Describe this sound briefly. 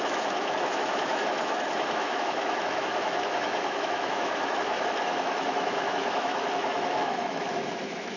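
Milling machine spindle running while a shop-made two-inch, two-flute ball nose end mill plunges into aluminium: a loud, steady machine drone with hum tones and cutting noise.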